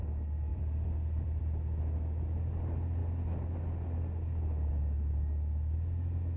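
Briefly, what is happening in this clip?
Off-road vehicle's engine running at low speed while crawling a rough wooded dirt trail, its low hum shifting pitch up and down several times as the throttle changes.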